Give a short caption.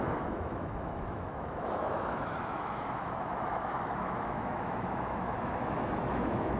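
Dual-carriageway traffic going by, lorries and cars, its tyre and engine noise swelling and fading as each vehicle passes.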